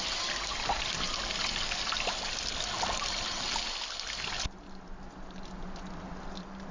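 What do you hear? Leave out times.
Water pouring and splashing out of an RV water heater's anode port as the tank is flushed with a garden-hose rinser wand, washing out scale.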